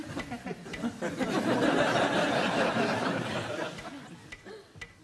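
Studio audience laughing, swelling about half a second in and fading away near the end.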